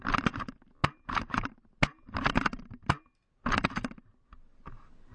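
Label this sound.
airsoft gun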